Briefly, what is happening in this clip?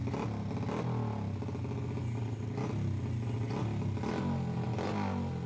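Built Honda single-cylinder four-stroke motorcycle engine (56 mm big bore, stroker crank, grind cam, 32 mm carburettor) running loudly through an open aftermarket exhaust. The throttle is blipped several times, so the engine note rises and falls over a lumpy, uneven idle.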